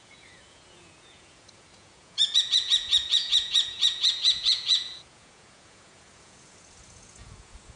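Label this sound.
kestrel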